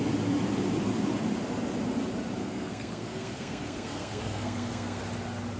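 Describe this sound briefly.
Heavy multi-axle diesel goods truck driving slowly past at close range, its engine running steadily.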